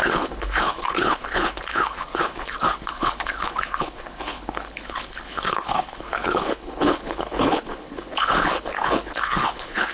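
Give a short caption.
Close-miked biting and crunching of frozen pink moulded treats: a constant run of crisp cracks and crackles, with chewing between bites.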